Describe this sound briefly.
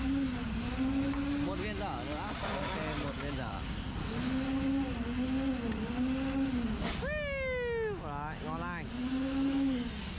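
A motor running steadily.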